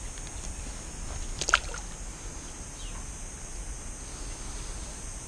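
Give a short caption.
Steady high-pitched insect chorus.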